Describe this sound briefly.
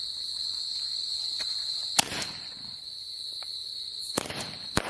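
Ajanta 'Ben 10' ten-shot fancy sky-shot firework cake firing.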